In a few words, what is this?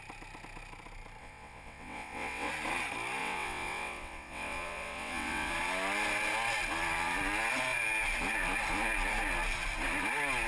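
motorcycle engine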